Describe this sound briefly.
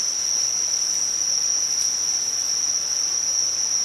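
Night insects trilling: one steady, high-pitched trill.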